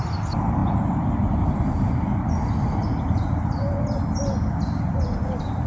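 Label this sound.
bird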